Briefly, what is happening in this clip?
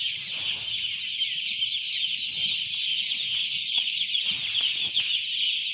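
A dense chorus of hundreds of young chicks peeping all at once: countless short, high, overlapping chirps that each slide downward, running on without a break.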